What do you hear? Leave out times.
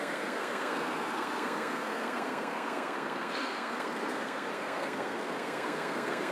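Road traffic: cars, SUVs and a pickup driving through an intersection, their tyre and engine noise swelling and fading as each one passes, with several louder passes.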